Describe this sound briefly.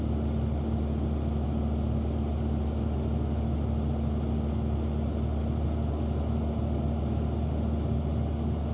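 Hitachi 210 excavator's diesel engine running steadily at low revs, a deep even hum with no change in pace, while the arm slowly lowers a spare bucket hanging on a chain.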